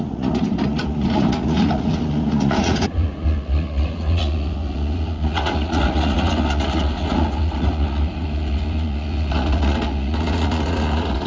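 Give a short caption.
Hyundai crawler excavator's diesel engine running steadily under load as it digs rocky red earth.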